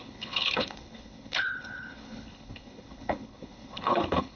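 Metal clinks and taps of an aluminium soft-plastic bait mold and its pins being handled. One sharp clink about one and a half seconds in rings on as a clear tone for about a second.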